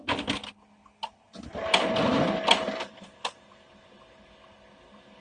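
HP LaserJet MFP M175nw colour laser printer running its initialization cycle after its toner cartridges have been reinstalled. Clicks and a short motor whir come first, then a louder whirring run with clicks about one and a half seconds in, which settles to a faint steady hum.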